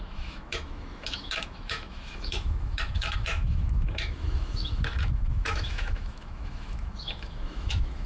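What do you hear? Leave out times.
Irregular clicks, taps and knocks of motorcycle plastic trim and parts being handled and pushed into place.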